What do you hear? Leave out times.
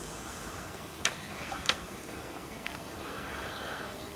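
A fishing rod swishing through a lure cast.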